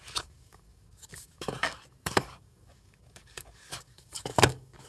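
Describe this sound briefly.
Stiff cardboard packaging and accessories being handled on a table: irregular taps, clicks and knocks as boxes, lids and trays are lifted, opened and set down, with some sliding and scraping, over a low steady hum.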